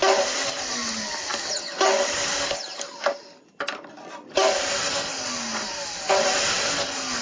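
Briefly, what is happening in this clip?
Electric compound miter saw cutting short blocks off wooden stock, about a dozen quick cuts one after another. The motor spins up for each cut and winds down between them. A few faint taps come before the first cut.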